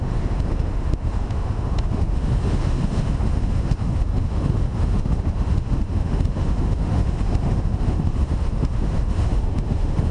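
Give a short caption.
Rushing airflow of a hang glider in flight hitting the glider-mounted camera's microphone: a steady, loud, low wind rumble.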